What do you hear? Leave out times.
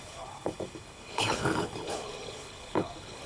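Kitchen knife cutting up a tomato: faint, irregular taps and clicks of the blade.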